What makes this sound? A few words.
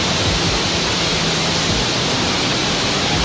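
waterfall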